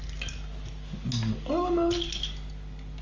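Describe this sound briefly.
Loose plastic LEGO bricks clicking and clattering as hands rummage through a pile of pieces and press bricks onto a build, with scattered sharp clicks throughout.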